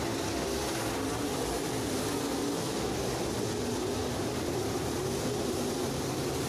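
A pack of dirt-track race cars running laps on the oval: a loud, continuous engine drone whose pitch wavers as the cars pass. It is picked up on a phone's microphone.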